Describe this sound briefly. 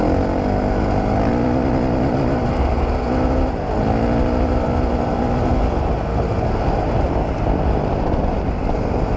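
2003 Honda CRF450R single-cylinder four-stroke dirt-bike engine running under way. Its pitch climbs and drops several times as the throttle is opened and eased through the gears, over a steady low rumble.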